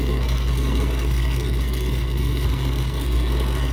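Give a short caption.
Brazing torch flame hissing steadily while it heats copper refrigerant line joints, over a steady low machinery hum.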